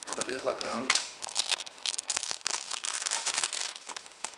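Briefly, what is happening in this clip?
Plastic shrink-wrap being torn and peeled off a Blu-ray case.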